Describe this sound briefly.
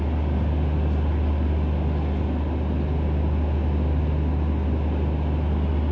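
Idling train engine: a steady, loud low drone with a faint regular pulsing hum running through it.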